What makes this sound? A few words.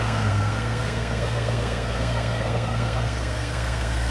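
bulldozer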